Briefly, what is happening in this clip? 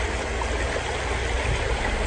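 A small, fast-flowing creek running steadily.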